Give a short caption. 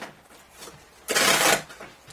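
Cardboard mailer package being torn open and handled.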